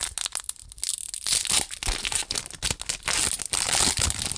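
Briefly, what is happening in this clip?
Magic.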